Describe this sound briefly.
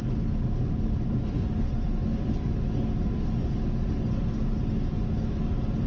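Car driving at a steady speed: a constant low rumble of tyre and engine noise with a steady hum, unchanging throughout.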